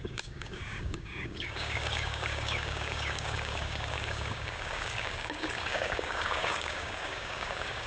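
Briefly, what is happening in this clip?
A wooden spoon clicks and scrapes against a clay pot while raw moringa root sticks are stirred.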